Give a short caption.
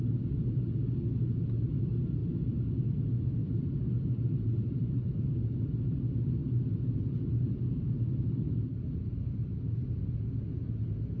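Airliner cabin noise on an Airbus A330-300 descending on approach: a loud, steady low rumble of airflow and engines.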